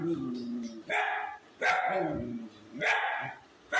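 A dog barking angrily, four loud, sharp barks about a second apart.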